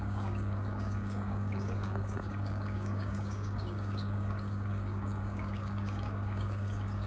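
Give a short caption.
Aquarium water trickling and dripping, with many small drips over a steady low hum from the tank's pump.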